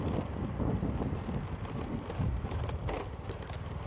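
Wind buffeting a phone's microphone outdoors: a rumbling, gusting noise.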